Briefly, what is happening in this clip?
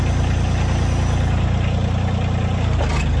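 Kioti CK2610 compact tractor's three-cylinder diesel engine running steadily while the tractor backs its rear carry-all forks under a stack of pallets.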